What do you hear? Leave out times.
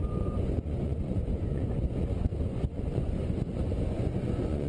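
Steady rush of airflow over the microphone of a hang glider in flight.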